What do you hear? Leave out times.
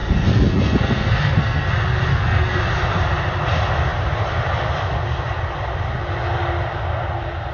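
Twin-engine jet airliner's engines during the landing rollout.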